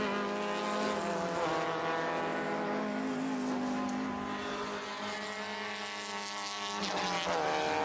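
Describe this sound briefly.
A pack of small Alfa Romeo and Fiat racing saloons running at full throttle, several engines overlapping. Their notes climb and drop again and again through gear changes, swelling and easing as the cars pass through the corners.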